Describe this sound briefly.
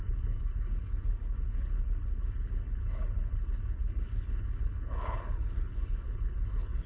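Outdoor backyard ambience dominated by a steady low rumble.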